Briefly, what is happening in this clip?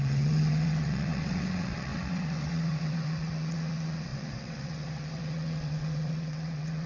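Engine of a six-wheeled Soviet army box truck running steadily as it drives slowly through mud.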